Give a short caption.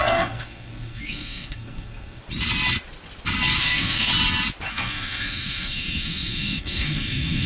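Workshop tool noise.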